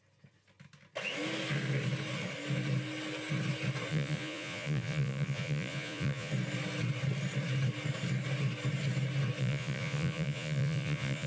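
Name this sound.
hand mixer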